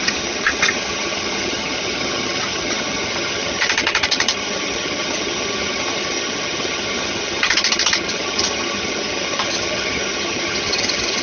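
Two short bursts of rapid metallic clicking, each about ten sharp clicks in under a second and a few seconds apart, from metal parts being worked while an ATV wheel is fitted onto a home-made wheel adapter. A steady low hiss runs underneath.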